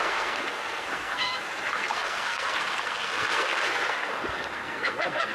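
Laughing gulls calling: a few short calls about one and a half seconds in and a quick burst of calls near the end, over a steady rushing background noise.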